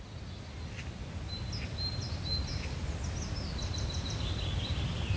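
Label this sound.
birds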